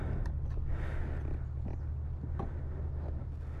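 Ducati Monster 937's L-twin engine idling steadily through its stock exhaust, with a few faint clicks.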